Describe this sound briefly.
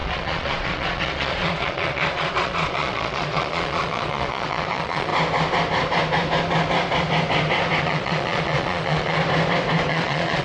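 Puffing Billy NA-class narrow-gauge steam tank locomotive chuffing as it works toward the listener, a steady, even beat of hissing exhaust that grows louder as it approaches.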